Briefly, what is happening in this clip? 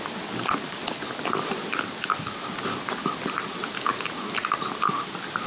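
Beagle chewing a hard white chew treat: a scatter of small crunches and teeth clicks throughout.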